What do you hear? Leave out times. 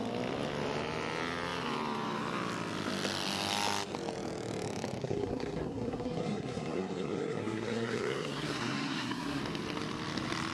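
Dirt-track racing motorcycles running laps of a small oval, engines revving up and down through the turns.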